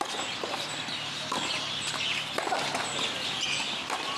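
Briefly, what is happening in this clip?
Tennis ball struck by rackets and bouncing on a hard court in a serve and rally.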